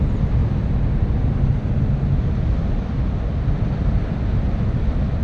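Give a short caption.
Water pouring through McNary Dam's spillway gates, heard across the river as a steady rushing noise, with wind rumbling on the microphone.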